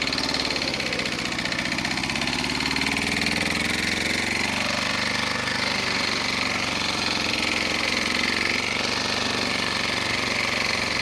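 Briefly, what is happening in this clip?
Briggs & Stratton single-cylinder four-stroke engine of a 40-year-old Hayterette rotary lawnmower running steadily.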